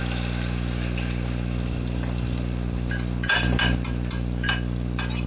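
A metal utensil tapped against the rim of a bowl to knock off the last of the beaten egg: a series of about seven sharp clinks starting about halfway through, the first the loudest. A steady low hum runs underneath.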